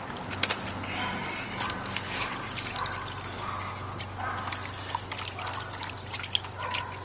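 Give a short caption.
Water sloshing and trickling as a plastic gold pan of concentrate is dipped and swirled in a tub of water, washing off the lighter material.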